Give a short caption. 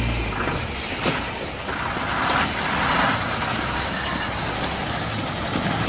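Heavy loaded truck's diesel engine running at low speed as the lorry pushes through deep muddy water, under a steady noisy wash.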